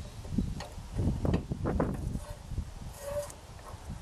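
A few light knocks and clunks of a steel roller shaft and rubber keel rollers being worked into a boat-trailer keel roller bracket, most of them in the first half.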